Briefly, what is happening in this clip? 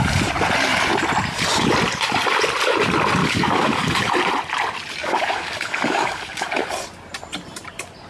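Bare feet wading and splashing through shallow water and soft mud among mangrove roots, with branches and leaves rustling as they are pushed aside.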